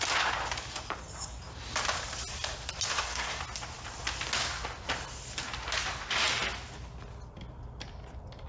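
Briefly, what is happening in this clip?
Handheld trigger spray bottle squirting soap-and-water slip solution for paint protection film installation.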